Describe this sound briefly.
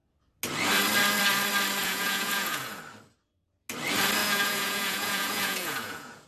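Electric mixer grinder with a stainless steel jar run in short pulses.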